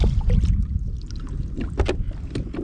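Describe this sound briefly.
Wind buffeting the microphone over water around a kayak.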